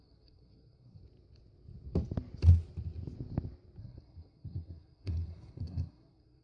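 Handling noise of a plastic toy owl being moved about and set down on a hard surface: a few dull knocks and rubs, the loudest about two and a half seconds in.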